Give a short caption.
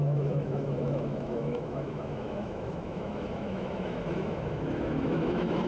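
Rally car engines revving and changing gear as they drive past. First is an Audi Quattro with its turbocharged five-cylinder, its pitch rising and falling with each gear.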